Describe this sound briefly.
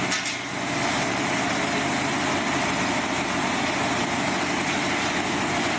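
Industrial tub washer running: a steady, loud rush of water spray over the hum of its pump motor.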